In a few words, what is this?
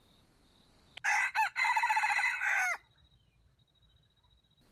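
rooster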